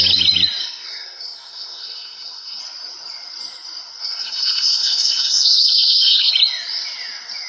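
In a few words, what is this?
bird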